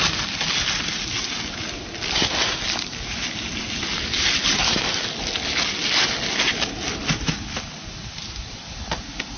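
Clear plastic bag and thin plastic glove crinkling as dry granular fertilizer is shaken out and sprinkled onto the soil, a run of rustles and small crackles that dies down about seven and a half seconds in.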